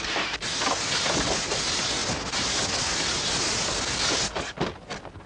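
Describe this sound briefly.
Clubs smashing things up.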